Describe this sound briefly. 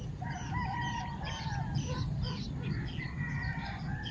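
Roosters crowing and other birds calling in scattered short calls.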